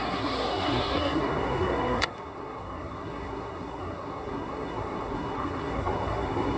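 Steady low rumble of a fishing boat's engine under sea and wind noise. In the first second a high thin whistling runs on from the cast, which fits line running off a spinning reel. About two seconds in there is one sharp click, after which the sound is quieter.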